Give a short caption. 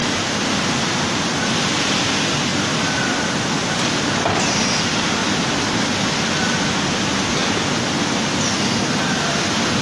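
Steady running noise of a bottled-water production line: chain conveyors carrying plastic bottles and a carton packing machine working.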